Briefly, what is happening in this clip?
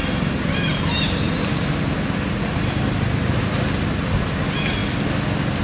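Steady low outdoor background rumble, with a few faint short high chirps now and then.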